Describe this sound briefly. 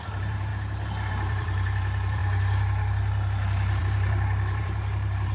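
Eicher 5660 tractor's diesel engine running under load, its revs rising and falling, with occasional clatter.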